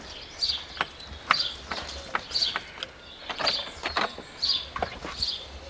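A small bird calling over and over, a short high chirp about once a second, with scattered sharp clicks and taps from hands working the plastic mirror guard on the van's door mirror.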